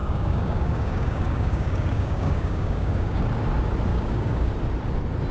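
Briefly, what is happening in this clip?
Wind and road rumble on a Honda Genio scooter riding in city traffic.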